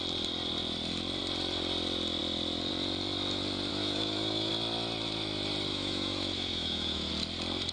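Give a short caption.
Trail motorcycle engine pulling hard up a rough dirt hill, its revs rising and falling with the throttle.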